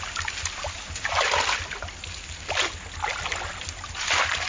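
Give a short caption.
Shallow water splashing and sloshing in irregular bursts as a bamboo polo fish trap is plunged down and lifted out and a man wades.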